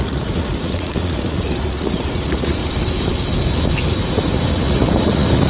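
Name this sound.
wind noise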